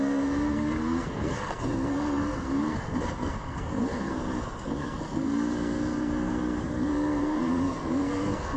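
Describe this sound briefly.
300cc two-stroke dirt bike engine under way on a trail, its pitch rising and falling with the throttle.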